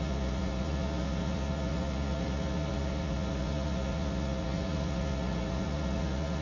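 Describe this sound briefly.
Steady electrical mains hum: a low buzz with a ladder of higher tones above it, unchanging in pitch and level throughout, with no other sound standing out.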